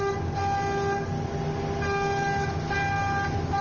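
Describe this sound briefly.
CNC router spindle whining at a steady pitch while the bit cuts through timber in rough, noisy passes.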